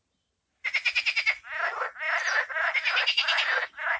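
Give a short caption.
Frogs calling.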